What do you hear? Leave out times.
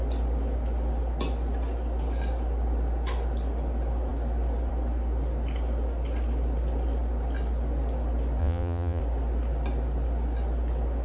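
Metal fork clinking and scraping on a ceramic plate while cutting and picking up food, with a few sharp clinks scattered through.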